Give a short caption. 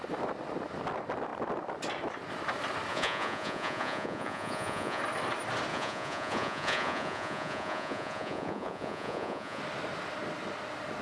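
Komatsu PC200 hydraulic excavator working.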